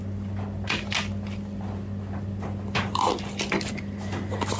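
Small clicks and gritty taps from sifting powdered glass frit and handling the sifter and frit jars: two sharp clicks about a second in, a cluster around three seconds, and a few more near the end, over a steady low hum.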